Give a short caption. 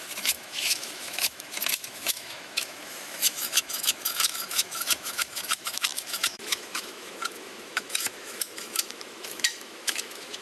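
Machete blade splitting and shaving a bamboo pole.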